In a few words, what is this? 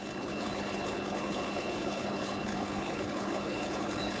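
stand mixer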